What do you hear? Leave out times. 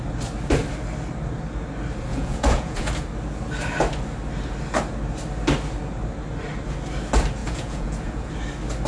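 Burpees on an exercise mat over carpet.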